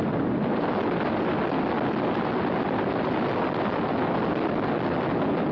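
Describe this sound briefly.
Loud, steady rush of wind buffeting the microphone from a moving car's open window, mixed with road noise.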